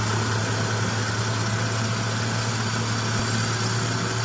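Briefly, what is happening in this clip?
Construction machine's engine idling steadily with a low, even hum.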